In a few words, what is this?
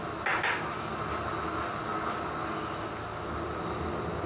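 kitchenware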